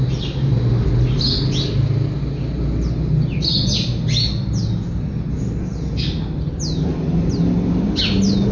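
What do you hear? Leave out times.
Small songbirds chirping around the rooftops: many short, high chirps that sweep downward, coming in irregular bursts, over a steady low background rumble.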